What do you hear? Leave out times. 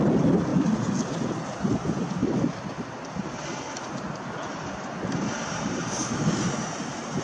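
Low rumble of vehicle traffic passing close by, mixed with wind buffeting the microphone.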